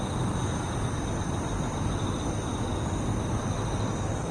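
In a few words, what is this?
cricket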